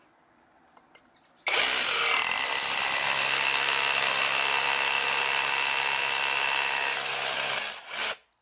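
Cordless brushless SDS-plus rotary hammer, running on an 18V Makita-type battery, hammer-drilling a hole: it starts abruptly about two seconds in, runs steadily and loudly for about six seconds, then stops, with a brief second burst just after.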